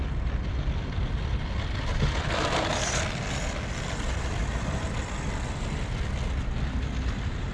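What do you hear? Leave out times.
Wind buffeting the microphone in a steady low rumble.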